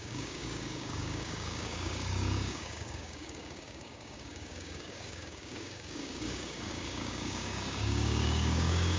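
Motorcycle engine running as the bike is ridden, with wind and road noise. The engine note swells briefly about two seconds in and grows louder near the end as it pulls harder.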